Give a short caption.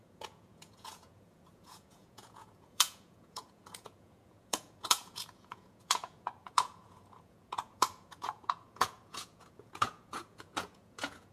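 Scissors cutting through the thin aluminum wall of a drink can along its bottom ridge.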